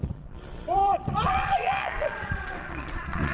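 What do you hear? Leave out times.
Footballers shouting over a goal.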